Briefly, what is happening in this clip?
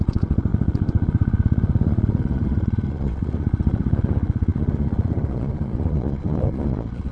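Royal Enfield motorcycle engine running steadily at low riding speed, picked up by a phone mounted on the rider's helmet.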